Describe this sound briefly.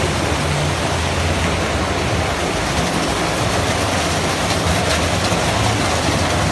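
Steady shopping-mall background noise.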